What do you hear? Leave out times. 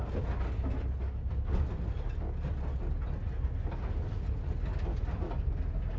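1958 VW split-window bus crawling slowly over a rocky trail: a low, steady rumble from its air-cooled flat-four engine and drivetrain, with the body and fittings creaking and rattling over the bumps.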